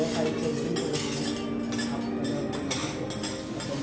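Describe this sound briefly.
Metal spatulas scraping and clinking against a flat-top griddle as food is stirred and turned, with light sizzling underneath.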